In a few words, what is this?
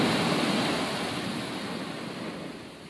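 ocean waves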